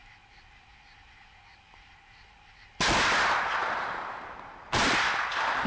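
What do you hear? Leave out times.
Four rifle shots.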